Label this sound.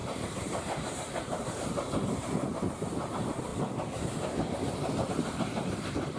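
steam train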